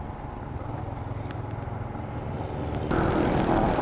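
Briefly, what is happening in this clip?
Yamaha Sniper 150 motorcycle running on the road, its single-cylinder engine under the rush of wind over the camera microphone.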